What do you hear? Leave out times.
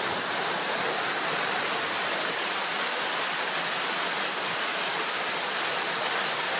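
Muddy storm runoff from a heavy downpour gushing out of a roadside culvert pipe and splashing into the flooded ditch and road. It makes a steady, loud rush of water that does not change.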